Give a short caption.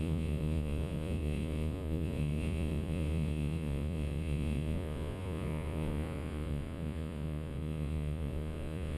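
Wind buffeting the microphone of a bike-mounted camera while riding along a highway, a steady low rumble.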